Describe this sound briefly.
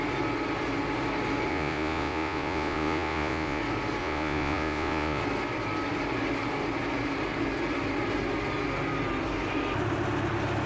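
UTB Universal 650 tractor's diesel engine running steadily under load, pulling a combinator (seedbed cultivator) across a field, heard from inside the cab.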